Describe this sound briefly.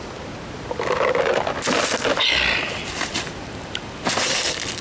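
Eating sounds of instant noodles being slurped and chewed, coming in short irregular bursts.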